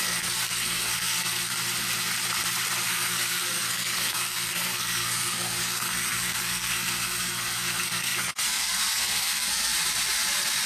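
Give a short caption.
Steak sizzling in a hot cast iron grill pan.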